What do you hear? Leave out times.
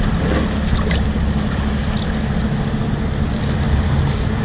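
Boat underway: the engine running steadily as a low drone with a few steady hum tones, mixed with the rush of wind and water.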